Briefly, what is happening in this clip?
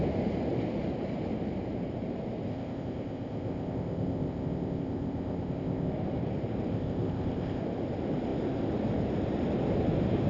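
Ocean surf washing against a rocky shore.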